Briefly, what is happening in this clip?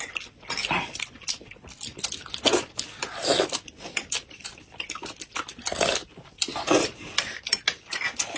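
Eating sounds of two people: slurping and chewing glutinous rice balls (tangyuan) in soup from spoons.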